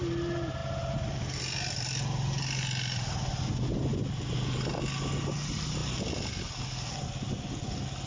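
A vehicle engine running steadily with a low, even hum, with a few short knocks and rattles about three and a half to five and a half seconds in.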